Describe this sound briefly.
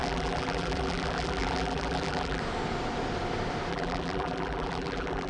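Steady running noise of a moving bus: engine hum and road noise, continuous and even, with a faint steady whine.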